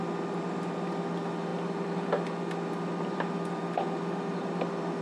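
A steady electrical hum with a handful of light, sharp clicks and taps as a spatula spreads wet chopped fruit in a metal baking tray, the clearest tap about four seconds in.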